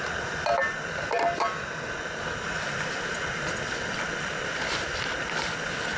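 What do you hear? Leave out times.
Camp cookware being handled.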